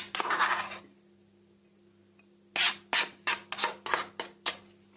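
A hand-held yellow plastic kitchen tool rasping in short scraping strokes over the walnut-topped dessert. There is a burst in the first second, then a quiet gap, then a run of about three strokes a second from about three seconds in. A faint steady hum runs underneath.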